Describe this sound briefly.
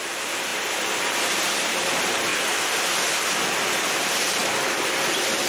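Open-sea water rushing and splashing as a large pod of dolphins porpoises through the surface, with wind on the microphone.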